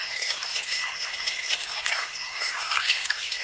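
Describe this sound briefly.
River water flowing over rocks, with night insects trilling above it.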